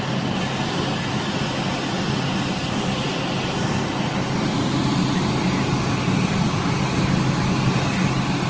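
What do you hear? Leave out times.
Fumagalli Magnum push-button electric hand dryer switching on abruptly and running steadily: the blower motor's rush of air with a low hum.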